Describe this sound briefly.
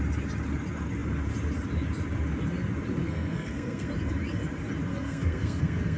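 Steady road and engine noise of a car driving on a highway, heard from inside the cabin.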